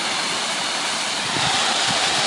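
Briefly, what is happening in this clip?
Water spraying hard from a hose nozzle, a steady hiss as it rinses grape residue off a wine press.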